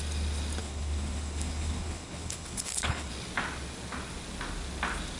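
Unripe green almond fruit being pried apart by hand: a few soft clicks and squishy cracks from the green hull, the loudest about two and a half seconds in, over a faint low hum at first.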